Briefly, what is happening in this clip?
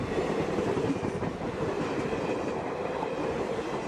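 A WDP4 diesel locomotive's multi-tone horn sounds in two blasts early on.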